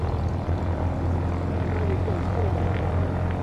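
Pietenpol Air Camper's Continental O-200 flat-four, air-cooled engine and propeller droning steadily as the light aircraft passes overhead, growing slightly louder toward the end.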